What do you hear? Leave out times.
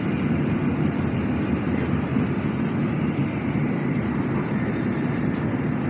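Steady low rumble of a Nozomi Shinkansen bullet train running at high speed, heard from inside the passenger cabin.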